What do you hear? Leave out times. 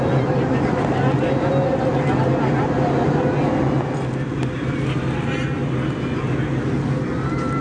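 Steady in-flight cabin noise of an Airbus A320neo.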